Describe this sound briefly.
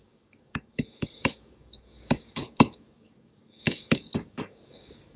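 Hammer tapping a socket to drive a new oil seal into a Ford Type 9 gearbox's clutch release bearing guide.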